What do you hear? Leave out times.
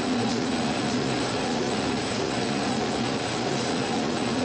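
Laser engraver running during an engraving pass on metal plates.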